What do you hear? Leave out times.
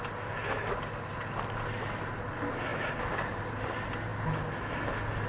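Bicycle rolling over a concrete bridge deck: a steady rush of tyre and riding noise, with a few faint light knocks along the way.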